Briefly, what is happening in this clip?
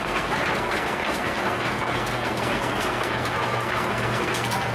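Belt-driven overhead line shaft and its pulleys running, driving an antique post drill press: a steady, dense clattering rattle over a low hum.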